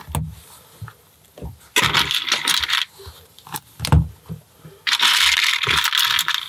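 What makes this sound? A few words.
LEGO bricks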